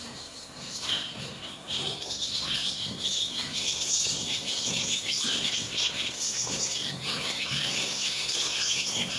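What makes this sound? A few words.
bird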